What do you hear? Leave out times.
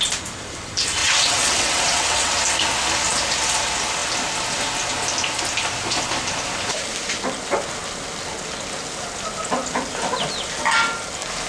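Raw banana slices frying in hot oil in a black wok.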